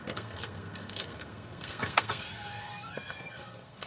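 Glass shop door being opened: several sharp clicks of the handle and latch, then a rising squeak about three seconds in, over a steady low hum.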